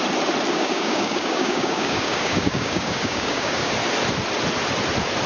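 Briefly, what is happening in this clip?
Small snowmelt mountain stream cascading over rocks: a steady rushing splash of water.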